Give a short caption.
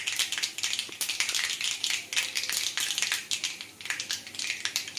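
Whole spice seeds sizzling and crackling in hot oil in a wok.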